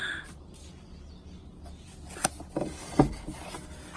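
A paperback book being handled on a glass-topped table: paper rubbing and a few light knocks about two to three seconds in. It opens with the tail of a short, steady high-pitched whine that stops abruptly.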